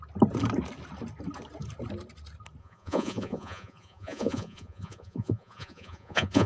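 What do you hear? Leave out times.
Irregular knocks, rustles and splashy noises of a fisherman handling line and gear in a small wooden boat, with water lapping at the hull.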